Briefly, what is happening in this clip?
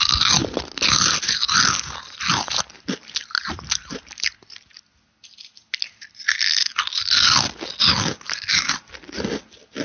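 Close-up chewing of crusty bakery bread, crisp crunches bite after bite.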